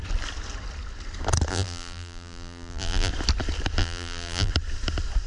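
Water rushing and splashing over a camera on a surfboard's nose as the board rides a wave, with a steady low rumble of water and wind on the microphone. Spray strikes the housing in many sharp ticks, with a loud splash about one and a half seconds in and the ticks thickest in the second half.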